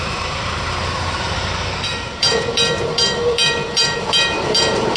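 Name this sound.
railway bell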